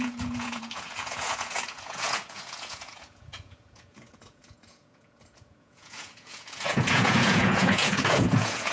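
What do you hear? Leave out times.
A small clear plastic bag of toy building bricks crinkling as it is handled, the bricks clicking and rattling inside.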